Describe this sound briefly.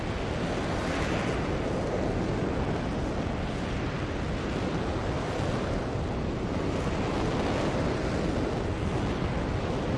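RS-25 liquid-hydrogen/liquid-oxygen rocket engine firing during a static hot-fire test.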